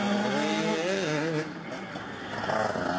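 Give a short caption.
Two-stroke motocross bikes revving hard, engine pitch climbing and dropping with throttle and gear changes, several bikes overlapping.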